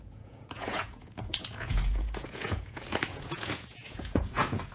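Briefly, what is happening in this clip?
Handling and opening a trading-card hobby box.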